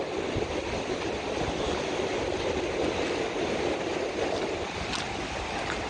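Ocean surf breaking and washing up the beach, a steady rushing noise. A few sharp clicks come in the second half.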